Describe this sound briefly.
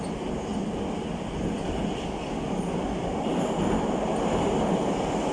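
Running noise of a Moscow metro 81-765/766/767 train, heard from inside the car.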